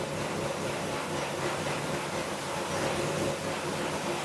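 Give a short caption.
Chevrolet Corsa 2.0 eight-valve engine idling and being revved in a series of blips.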